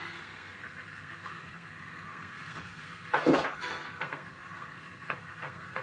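OO gauge model diesel locomotive running slowly into the engine shed: a faint, steady mechanical whine. A short louder noise comes about three and a half seconds in, followed by a few light clicks.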